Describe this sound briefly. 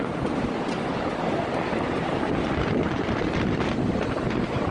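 Wind buffeting the microphone in an uneven low rumble, with indistinct voices of people around.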